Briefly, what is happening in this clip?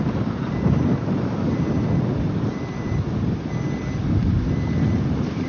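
Wind buffeting the microphone over the rumble of a moving vehicle.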